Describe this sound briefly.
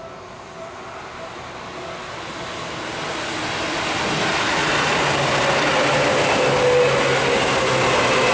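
A yellow Seibu electric commuter train passes close by at a level crossing.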